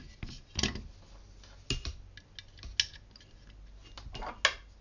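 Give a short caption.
Small handling noises from a mains cord being screwed into the terminals of a USB wall socket: irregular clicks, taps and scrapes of a screwdriver and the plastic-and-metal socket on a work mat.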